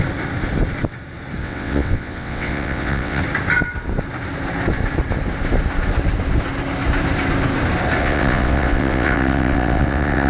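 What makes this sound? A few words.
combine harvester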